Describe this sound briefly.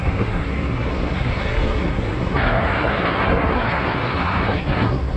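Motorbike riding along a road.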